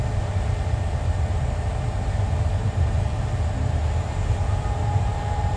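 Steady low rumble of commercial kitchen ventilation running, even and unbroken, with a faint thin steady tone joining about four seconds in.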